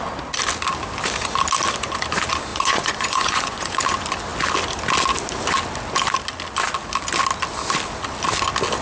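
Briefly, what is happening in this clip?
Footsteps on a gravel and dirt path, a steady walking run of sharp crunching steps.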